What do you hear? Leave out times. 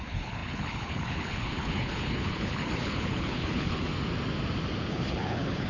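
Surf breaking on a beach mixed with wind buffeting the microphone.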